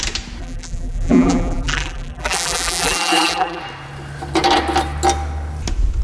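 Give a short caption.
Tools working on the engine-mount bolts under the car.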